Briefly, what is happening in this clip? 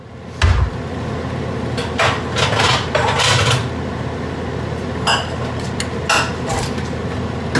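A wooden spoon and dishes knocking and clinking against a stainless steel soup pot: about a dozen separate knocks and clinks.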